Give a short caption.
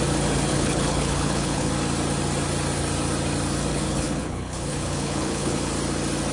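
Ryobi gas pressure washer's 212 cc single-cylinder engine pull-started, catching at once and running steadily, with the hiss of the high-pressure water jet striking a wooden deck. The level swells and drops a few times.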